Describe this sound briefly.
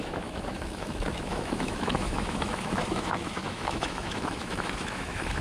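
2021 Polygon Siskiu N7 mountain bike riding a dirt trail: steady tyre noise over dirt and rock, with scattered clicks and rattles from the bike.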